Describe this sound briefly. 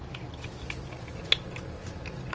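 Kitten eating from a bowl: scattered small clicks and crunches of chewing.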